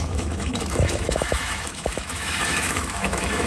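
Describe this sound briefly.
A wooden spatula stirring and scraping thick curry gravy in a nonstick kadai, with small knocks against the pan, while the gravy simmers and bubbles.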